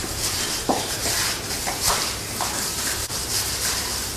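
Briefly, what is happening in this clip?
Raw chicken leg quarters being kneaded by a plastic-gloved hand in a pounded herb marinade in a stainless steel bowl: soft, irregular wet squishing with the plastic glove rustling.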